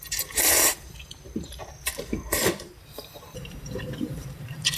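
Instant ramyeon noodles being slurped and chewed: a long slurp just under a second in, two shorter slurps around two to two and a half seconds, another near the end, with soft chewing in between.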